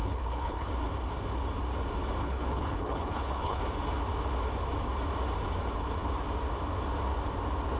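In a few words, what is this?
motorcycle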